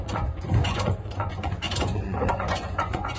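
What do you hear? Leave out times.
Hydraulic workshop press forcing a seized piston down the cylinder bore of a Rootes 1600 engine block, with rapid, irregular mechanical clicking and rattling over a steady low hum. The piston is stuck fast in a block left standing for a long time.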